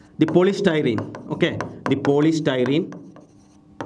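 A man speaking, with a few short taps and rubs of a marker writing on a whiteboard.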